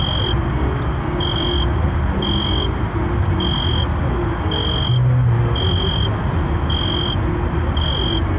crickets and disco on the danube, Vienna
unsuccessful attempt to record some beavers